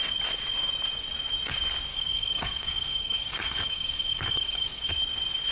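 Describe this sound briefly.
Handheld metal detector beeping, a short pitched beep each time its coil passes over a dug hole: about eight beeps.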